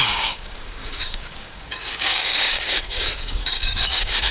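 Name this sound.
pinpointer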